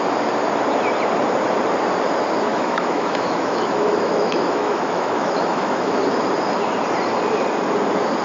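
Steady outdoor hiss with insects chirring high, and a few faint short high chirps scattered through it.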